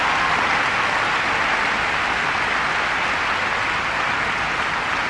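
Crowd applauding steadily, easing off slightly over the few seconds.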